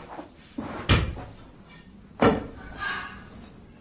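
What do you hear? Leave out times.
Steel crowbar striking and chipping at a buried concrete block in hard earth.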